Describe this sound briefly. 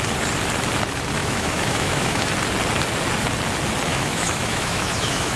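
Steady rain falling, an even hiss with no let-up, with a few faint high bird chirps scattered through it.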